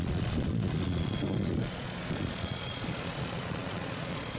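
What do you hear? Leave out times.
Ford 4.2-litre OHV V6 idling steadily, heard up close with the hood open, with a thin high-pitched whine that fades in and out.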